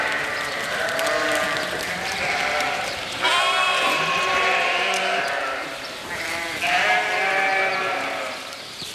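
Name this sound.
sheep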